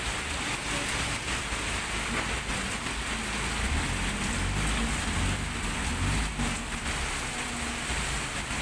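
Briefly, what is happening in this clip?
Heavy rain pouring steadily onto a wet street, a continuous hiss of drops on asphalt and puddles. Cars, vans and motorbikes pass through it, adding a low engine hum and tyre noise on the wet road.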